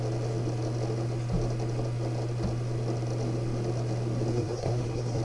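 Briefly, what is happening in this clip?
A UGREEN DXP4800 Plus NAS running under load, its four 10TB enterprise-class hard drives active during a large data transfer. It gives a steady hum and fan noise.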